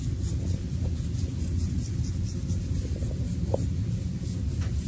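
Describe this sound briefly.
Plastic fine-toothed comb scratching through short hair and over the scalp, combing out dandruff flakes: a rapid run of faint scratchy strokes over a low steady rumble.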